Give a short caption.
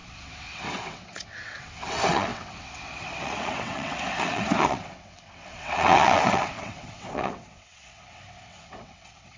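Hyundai Santa Cruz pickup revving in several surges.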